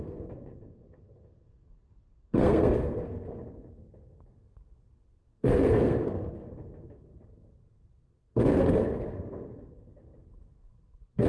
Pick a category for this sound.
Sound effects > Objects / House appliances